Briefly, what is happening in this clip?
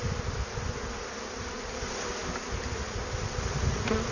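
A mass of honey bees buzzing steadily as a package colony is brushed out of its package into a hive box.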